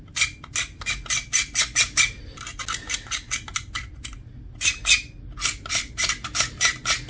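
A hobby knife blade scraping along the edge of a painted plastic model-aircraft fuselage, in many short strokes in quick succession with brief pauses, cleaning paint off the mating surface so the parts can be glued.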